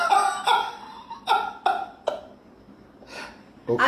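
A man laughing hard, in a string of short bursts, about six in the first two and a half seconds, then dying away.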